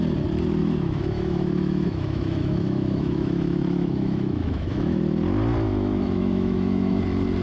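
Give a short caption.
ATV engine running under way, its pitch rising and falling as the throttle is worked.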